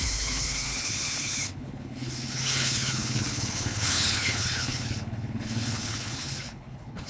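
The electric motor of a homemade electrical-tape wrapping tool runs with a steady whine, stops just under one and a half seconds in, then is switched on and off several more times. Its whine rises and falls in pitch as it speeds up and slows down, and the last short runs are quieter.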